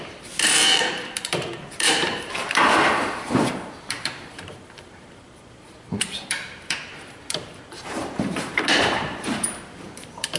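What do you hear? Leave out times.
Hand ratchet clicking in repeated bursts as it is swung back and forth to loosen and back out the cylinder head bolts on a Subaru EJ253 flat-four, with short pauses between bolts.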